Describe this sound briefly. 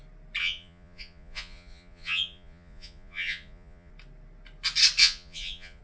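Pet budgerigar calling in short, irregular chirps and squawks.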